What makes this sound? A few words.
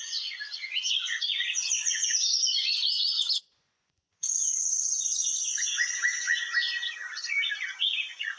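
birds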